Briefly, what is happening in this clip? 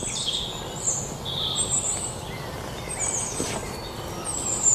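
Birds chirping and trilling in many short high-pitched calls over a low hiss of outdoor background noise.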